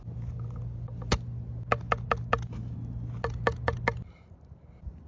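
Knife chopping fresh parsley on a wooden cutting board: one sharp chop, then two quick runs of four chops each. A low steady hum runs underneath and stops about four seconds in.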